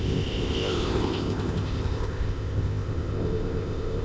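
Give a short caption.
Motor scooter riding along a road, heard from the rider's seat: steady engine and tyre noise with wind rushing over the microphone, among other passing motorcycles.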